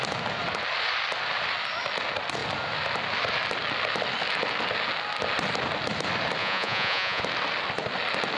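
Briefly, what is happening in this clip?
Aerial fireworks display: a dense, continuous crackle of bursting stars with many sharp pops, and deeper shell bursts booming in again and again.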